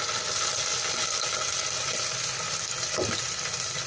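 Chopped onion frying in hot oil with garlic and green chilli in a pot, a steady sizzle with faint crackles. One short knock about three seconds in.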